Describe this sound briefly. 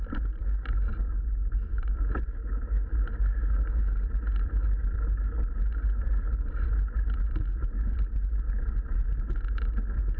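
Mountain bike climbing a gravel track, heard through the riding camera's microphone: a loud, steady low rumble of wind and vibration, with small clicks of the tyres on gravel.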